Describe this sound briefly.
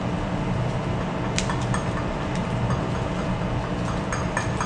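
Steady low hum of a ship's machinery, with scattered light clicks and clinks over it.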